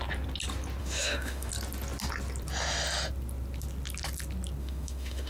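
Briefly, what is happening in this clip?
Close-miked wet chewing of a bite of tuna nigiri sushi.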